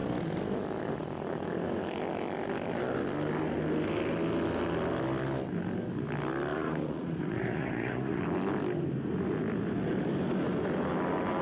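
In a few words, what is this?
motorcycle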